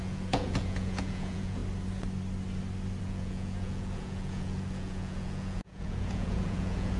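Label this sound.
machine hum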